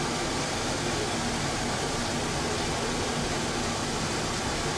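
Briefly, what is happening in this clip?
Steady, unchanging rushing noise inside an automated people-mover train car standing at a station with its doors open.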